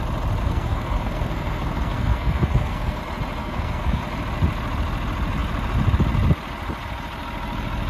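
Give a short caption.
Cummins ISM 400 turbo-diesel inline-six in a Western Star 4866S crane truck, idling steadily.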